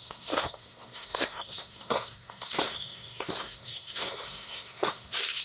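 Footsteps crunching along a gravel track, about two steps a second, over a steady high-pitched drone of tropical insects.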